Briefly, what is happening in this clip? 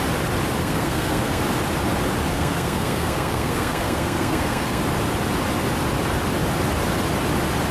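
Fast-flowing creek rushing over rocks: a steady, even rush of water.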